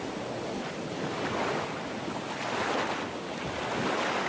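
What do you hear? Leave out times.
Ocean waves washing on a shore.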